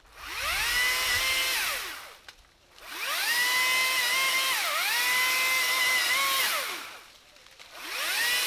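Makita DUA301 cordless telescopic pole saw's brushless motor and chain running in three bursts, each rising in pitch as it speeds up, holding, then winding down. In the middle, longest burst the pitch dips briefly about four and a half seconds in, as the chain loads in a cut.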